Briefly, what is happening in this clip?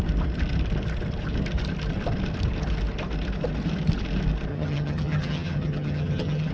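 Fishing boat's engine running steadily, a low rumble with a hiss of water and wind over it.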